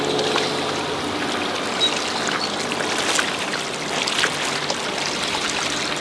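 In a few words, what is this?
motorboat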